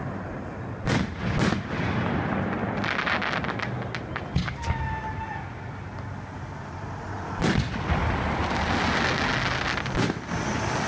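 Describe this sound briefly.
Aerial fireworks shells bursting close by.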